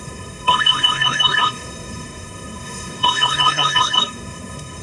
Sound effects > Objects / House appliances
building security dial original
Recorded with my phone.
apartments, click, beep, dial, button, intercom, boop